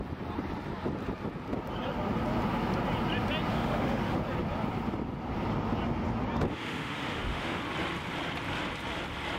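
Steady low rumble of a moving vehicle with wind buffeting the microphone.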